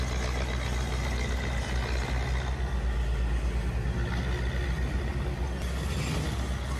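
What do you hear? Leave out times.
Diesel engines of a small crawler bulldozer and dump trucks running steadily at a low pitch.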